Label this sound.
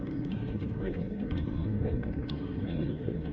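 wind and surf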